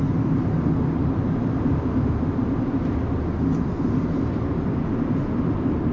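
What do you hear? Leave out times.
Airliner passenger-cabin noise: a steady low rumble of engines and air flow heard from inside the cabin, easing very slightly in loudness, with a few faint clicks.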